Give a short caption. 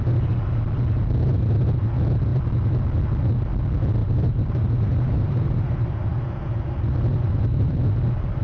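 Steady, loud low rumbling noise with a fainter hiss above it, unbroken throughout, with no distinct calls.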